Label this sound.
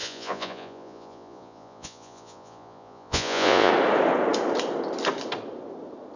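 rifle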